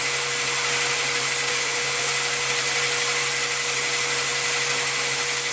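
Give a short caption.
Gravity-feed spray gun with a 1.8 mm tip spraying high-build primer: a steady hiss of compressed air, over a steady hum.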